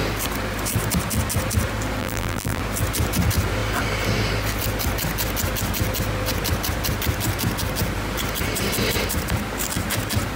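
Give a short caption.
Felting needle stabbing repeatedly into a wad of wool.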